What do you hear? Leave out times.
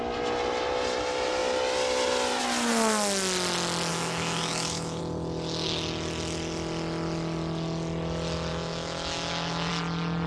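Kolm 310 cc four-cylinder inline four-stroke engine of a large model aircraft in flight, running at high power. The engine pitch climbs slowly as the plane comes round.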